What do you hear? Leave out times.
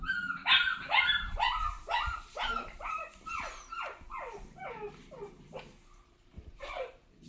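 A litter of young Labrador and Rottweiler puppies whining and yipping.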